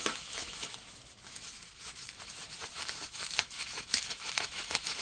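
Plastic bubble wrap crinkling and rustling in irregular crackles as it is unwrapped by hand. It goes sparser for a second or so, then picks up again.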